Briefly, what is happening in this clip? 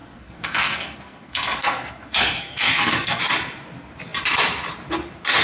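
A spanner turning the bolt of an aluminium clamp that fixes a solar panel to its mounting rail.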